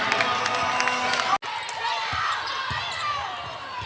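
Live game sound from a basketball arena: a basketball bouncing on the hardwood court over a background of crowd voices. The sound cuts off abruptly for an instant about one and a half seconds in at an edit, then the same court ambience resumes.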